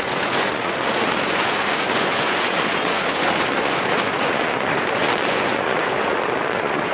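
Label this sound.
wind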